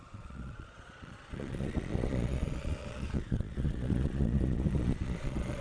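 Honda Africa Twin CRF1000L's parallel-twin engine pulling away, its note rising as the bike picks up speed. From about one and a half seconds in, wind buffets the helmet-mounted microphone and is louder than the engine.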